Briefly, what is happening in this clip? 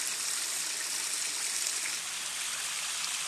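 Small forest stream running over rocks: a steady rush of water that steps louder and quieter several times.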